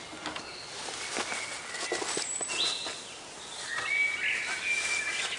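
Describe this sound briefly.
Woodland ambience.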